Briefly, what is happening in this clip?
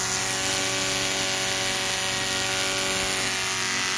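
Ignition coil pack from a VW Gol G5/Fox firing spark plugs on a test bench, a fast, steady, rattling train of spark snaps.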